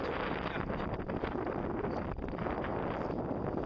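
Wind buffeting the camera's microphone: a loud, steady rushing noise with no clear tone, easing off right at the end.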